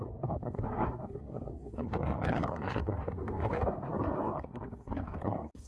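Wind buffeting the microphone: a loud, gusty low rush that rises and falls in strength.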